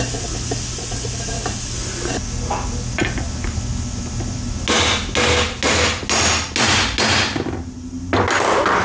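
Hammer blows driving the greased, sealant-coated rear yoke seal into a Super T10 four-speed transmission: light taps first, then six sharp strikes about two a second, and a final longer hit near the end.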